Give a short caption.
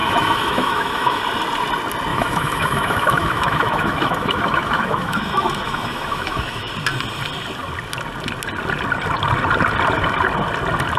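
Underwater ambience picked up by a diving camera: a steady, muffled wash of water noise with a faint droning hum.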